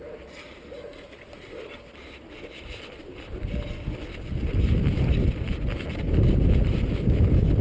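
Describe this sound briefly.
Road bicycle on home-made spiked tyres rolling over snow-covered ice.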